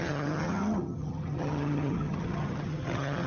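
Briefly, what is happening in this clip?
Motocross bike engine heard from an onboard camera, revving hard and repeatedly climbing and falling in pitch through gear changes and throttle on and off.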